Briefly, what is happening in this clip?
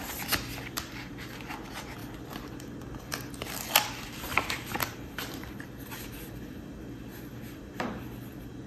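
Hands handling a plastic phone case and sticker sheets on a tabletop. Scattered small taps, clicks and paper rustles.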